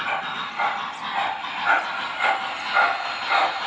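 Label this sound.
model train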